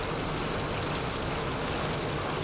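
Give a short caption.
Fountain jets and small cascades in a stone-edged pond splashing steadily: a constant rushing wash of falling water.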